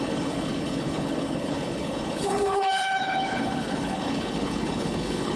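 Train horn sounded about halfway in: a short low note, then a longer higher note held for about a second and a half, over the steady rumble of trains moving through the station.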